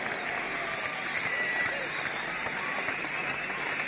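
Large arena crowd cheering and applauding, with scattered shouts and a faint whistle.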